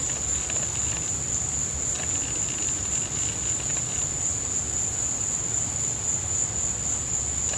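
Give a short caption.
Night insects trilling in one steady, high-pitched drone, with a fainter, lower chorus that swells in and out.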